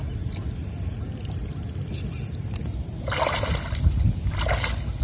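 Legs wading through shallow water, splashing twice, about three seconds in and again about four and a half seconds in, over a steady low rumble.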